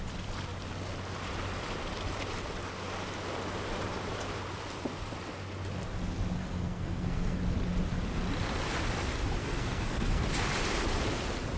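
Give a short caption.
Wind and choppy sea rushing past a sailboat's hull under way, with wind buffeting the microphone.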